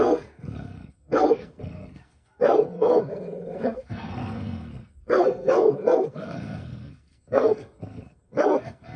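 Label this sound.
dog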